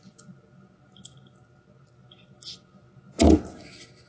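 A dollop of soft cheese dropped from a wooden spoon into a plastic cup, landing with one short thud about three and a half seconds in, after a couple of faint clicks.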